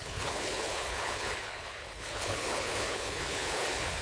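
Wind buffeting the microphone, with low irregular rumbles over a rushing wash of noise that swells and eases.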